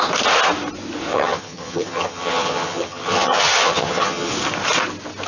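Rustling and light knocks as a plastic ring-binder manual is slid across a wooden workbench and opened, its pages handled; the longest rustle comes past the middle.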